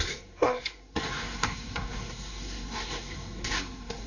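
Cooked spaghetti going into a hot frying pan: a few ringing metal clinks of the steel bowl and spatula against the pan in the first second, then steady sizzling of the oil and pasta water as the spaghetti is stirred and tossed with a spatula, with occasional scrapes on the pan.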